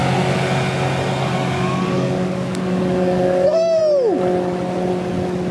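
Small outboard motor on an open canoe running at high revs through white-water rapids, its pitch wavering, with one quick sharp rise and drop about three and a half seconds in. Rushing water hisses underneath.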